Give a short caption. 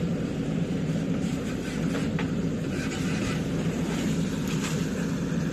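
JCB backhoe loader's diesel engine running steadily under load as the backhoe digs.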